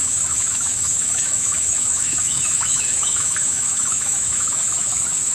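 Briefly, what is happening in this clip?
River water trickling over stones, with a steady high-pitched insect chorus.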